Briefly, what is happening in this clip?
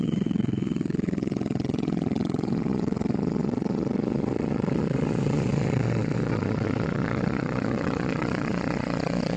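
Several big-displacement motorcycles riding up a climb in a group past the camera. Their engines run under load, and the engine notes rise and fall as the bikes come and go.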